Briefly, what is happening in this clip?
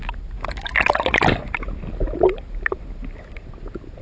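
Lake water splashing and sloshing around a waterproof action camera as it goes under the surface.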